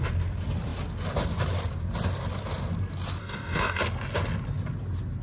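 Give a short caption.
Camping gear being handled and pushed out through a nylon tent doorway: rustling of fabric, a foam sleeping pad and plastic bags.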